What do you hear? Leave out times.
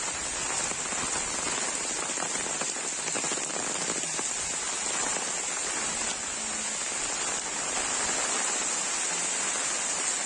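Heavy monsoon rain falling steadily on an umbrella overhead and on the wet road and foliage around.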